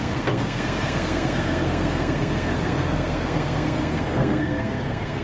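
Heavy dump truck's diesel engine running steadily while its raised bed tips out a load of sand.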